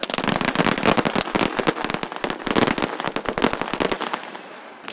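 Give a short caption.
A string of firecrackers going off.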